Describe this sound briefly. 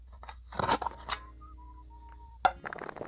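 Rice and side dishes being shaken inside a closed metal tin lunch box.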